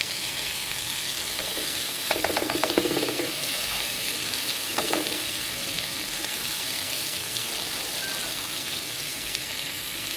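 Paprika-marinated chicken breast frying in butter in a frying pan, with a steady sizzle.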